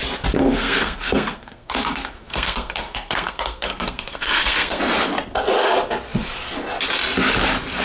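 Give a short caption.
Packaging handled on a tabletop: small cardboard cosmetic boxes tapped and set down, with rustling and crinkling of paper and wrapping.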